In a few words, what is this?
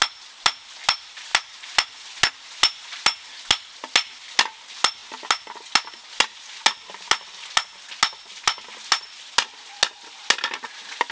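hammer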